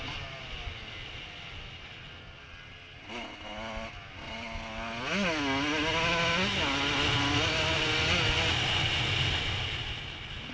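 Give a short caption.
Suzuki RM125 125cc two-stroke motocross engine revving up and falling off again and again as the bike is ridden round the track, with wind rushing past and a few sharp knocks over the bumps.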